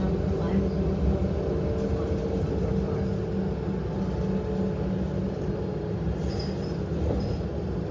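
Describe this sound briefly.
Steady drone of a city transit bus heard from inside the cabin while it cruises: engine and road noise, with a few short sharp rattles from the bus body scattered through.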